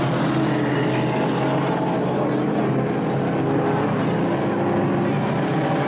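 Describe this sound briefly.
Engines of several compact Outlaw Tuner race cars running laps on a dirt oval, several engine notes overlapping and rising and falling in pitch as the cars accelerate and lift.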